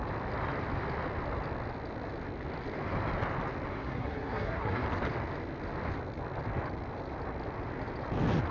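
Air rushing over the onboard camera of a Bixler II Sport foam RC glider in flight, a rough wind noise that swells and fades as it circles, with no steady motor tone. A louder buffet about eight seconds in.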